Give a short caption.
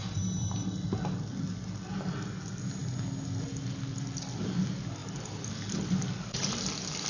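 Batter-coated soya chunks deep-frying in hot oil in a wok.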